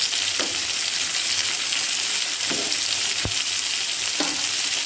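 Shallots, tomatoes and dried red chillies sizzling in oil in a kadai: a steady frying hiss with a few small pops.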